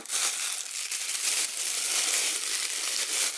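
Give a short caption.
Thin clear plastic bag crinkling and rustling as it is handled and pulled open to take out a suction-cup windshield mount.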